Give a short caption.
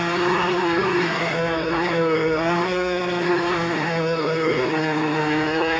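Honda NSR mini bike's two-stroke engine running hard on track, its pitch rising and falling over and over as the rider opens and closes the throttle.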